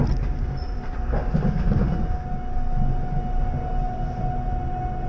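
JR West 681 series limited-express motor car pulling away from a stop, heard from inside the car. A knock and a low rumble build to their loudest about one and a half seconds in. Then a steady whine from the VVVF inverter and traction motors sets in as the train starts to move.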